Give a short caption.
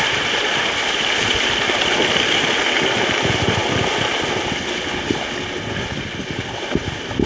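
Electric off-road golf cart driving over a rough woodland trail: a steady rushing noise with irregular knocks and thumps as it goes over bumps and ruts.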